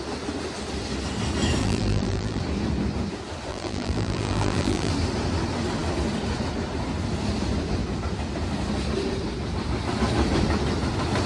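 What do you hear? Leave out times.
CSX freight train passing close by at speed, its boxcars rolling past in a steady rumble with the wheels clacking over the rail joints.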